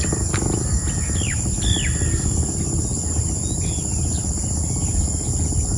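Outdoor ambience: a steady high-pitched drone of insects, with a few short falling bird chirps in the first half and a low rumble underneath.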